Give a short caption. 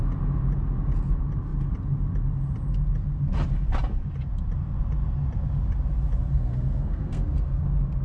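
Car's engine and tyre rumble heard from inside the cabin while driving.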